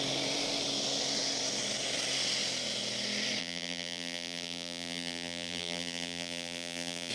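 Super stock pulling tractor's turbocharged engine running hard at steady high revs while pulling down the track, its note holding one pitch with a strong high hiss over it.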